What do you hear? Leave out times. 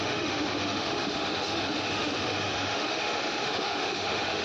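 Electric flour mill (chakki) running steadily while grinding spice into powder: a constant low motor hum under a dense grinding noise.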